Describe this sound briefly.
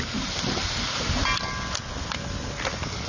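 Sharp clicks and knocks of a knife and crab shells against a metal cooking pot, about half a dozen.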